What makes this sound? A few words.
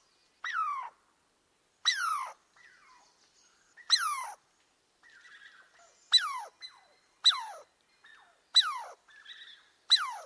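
animal call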